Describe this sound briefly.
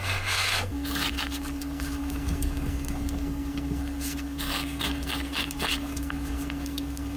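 A person eating cup ramen, slurping noodles and broth in several short noisy slurps.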